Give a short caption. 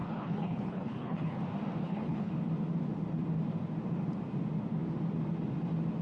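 Running noise of an N700A Shinkansen heard inside a passenger car: a steady rumble with a low hum.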